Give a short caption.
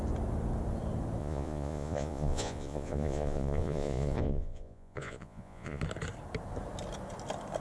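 Wind rumbling on a body-worn camera's microphone outdoors.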